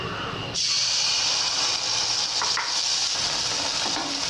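Pua batter hits hot oil and starts sizzling about a second in: a loud, steady sizzle as the sweet flour-and-sugar fritter deep-fries. Two light clicks sound near the middle.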